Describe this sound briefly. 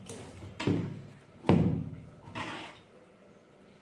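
About four knocks and thuds as a home theater amplifier circuit board on its mounting panel is handled and bumped against the workbench.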